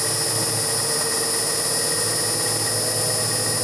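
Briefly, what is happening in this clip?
Home-built CNC milling machine with its spindle running and an end mill cutting a cam lobe into a round metal bar: a steady whine of several fixed tones over a constant hiss.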